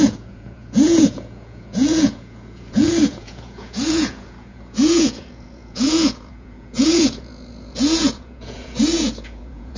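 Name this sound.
servo motor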